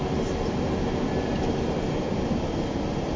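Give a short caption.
Inside a moving Scania OmniLink city bus: steady engine and road rumble.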